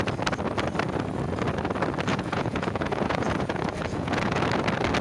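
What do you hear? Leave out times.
Wind buffeting the microphone and road noise from a moving vehicle: a loud, steady rushing noise, heaviest in the low end, with no break.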